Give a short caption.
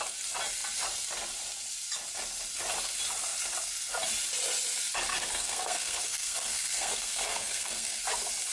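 Vegetables stir-frying in a hot pan: a continuous sizzle, with frequent irregular clicks and scrapes as the food is stirred and tossed in the pan.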